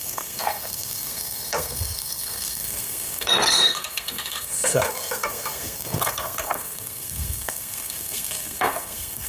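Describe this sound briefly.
Frying pan sizzling steadily, with a wooden spatula scraping and knocking several times as fried apple and onion is lifted out onto plates.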